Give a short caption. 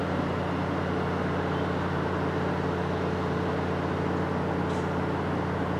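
Diesel train engine idling steadily with an even low hum that does not rise or fall, with a few faint ticks and clicks over it.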